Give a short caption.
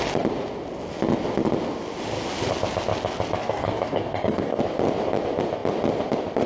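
Aerial fireworks bursting.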